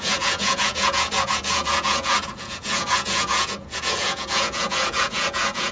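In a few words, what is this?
hand sanding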